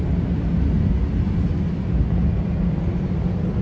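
Steady low rumbling background noise of an outdoor urban setting, with no distinct events.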